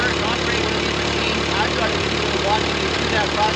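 Ford 8N's four-cylinder flathead engine idling steadily, with a man's voice talking over it.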